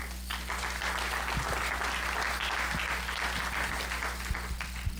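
Applause from a small audience of people clapping, building up about half a second in and dying away near the end.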